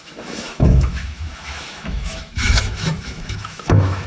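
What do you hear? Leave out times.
Rubbing and scuffing from someone moving about in a stripped-out tractor cab and handling the camera, broken by three sharp knocks.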